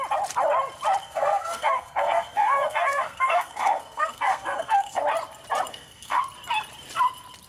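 A pack of beagles baying as they run a rabbit's track, many short yelping cries overlapping at once. They thin out to a few cries near the end, one drawn out longer.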